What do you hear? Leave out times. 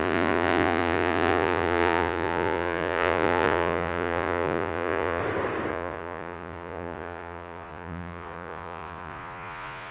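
Boeing 777 on final approach passing low overhead, its twin turbofan engines running at approach power.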